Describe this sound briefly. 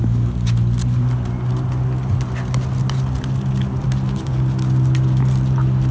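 Airedale terrier puppies' paws pattering, with scattered light clicks of claws on a flagstone path.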